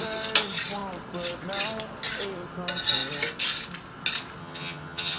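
Spoon stirring curry gravy in a stainless steel pot, scraping and clinking against the pot's sides and bottom over and over, with some brief squeaky scrapes.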